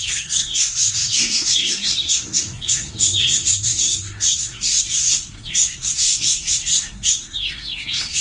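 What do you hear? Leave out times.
Birds chattering.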